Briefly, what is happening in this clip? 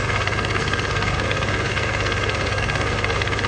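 A steady mechanical drone with a constant hum and hiss that does not change.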